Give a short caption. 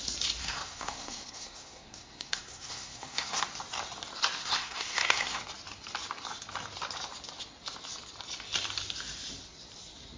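A sheet of A4 paper being folded and creased by hand: irregular rustling and crinkling, with brief crisp swishes as fingers smooth the folds flat.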